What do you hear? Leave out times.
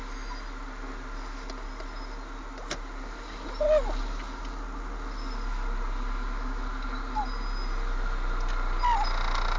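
Steady running noise of a car on the road, heard from inside the cabin.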